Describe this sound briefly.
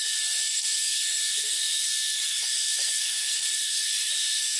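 Electric hand mixer beating flour and water into pakora batter.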